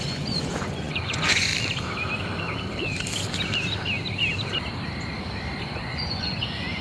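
Small birds chirping over and over, with a steady faint high insect-like tone and low outdoor background noise. A brief swish about a second in.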